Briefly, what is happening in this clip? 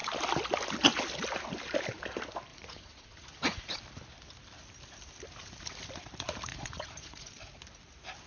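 Dogs wading and paddling in a shallow muddy stream, the water sloshing and splashing around their legs.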